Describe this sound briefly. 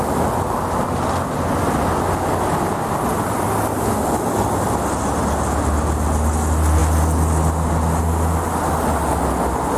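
Tram running along street track: a steady rumble of its wheels on the rails.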